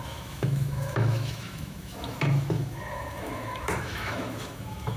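Wooden spatula knocking and scraping against a metal kadai while scooping thick butter chicken gravy, a soft knock every second or so.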